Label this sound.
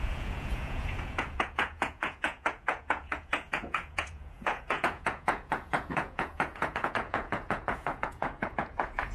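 hammer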